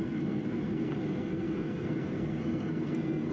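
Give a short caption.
Steady low drone and rumble inside the cabin of a Boeing 737-800 on the ground before takeoff, even in level throughout, with a faint hum of steady tones over it.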